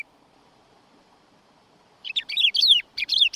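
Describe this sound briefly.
Black-throated saltator (bico-de-pimenta) singing.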